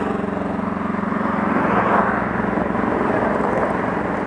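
Road traffic: a vehicle drives past, loudest about two seconds in, over a steady engine hum.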